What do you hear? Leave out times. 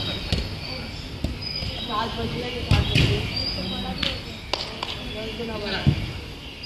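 A football being kicked: several dull thuds.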